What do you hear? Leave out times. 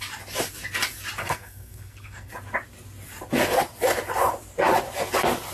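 Pages of a hardback book being turned and handled.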